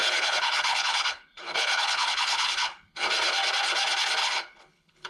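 Valve being lapped into its seat in a snowblower engine's cylinder block: a suction-cup lapping stick spun back and forth between the palms grinds the valve face against the seat with grinding paste, cutting a fresh sealing surface. The grinding comes in three spells of about a second and a half each with short pauses, then stops near the end.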